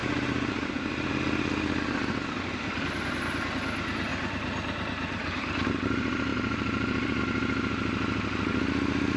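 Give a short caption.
Triumph Scrambler 1200 XC's 1200 cc parallel-twin engine running steadily while riding through town.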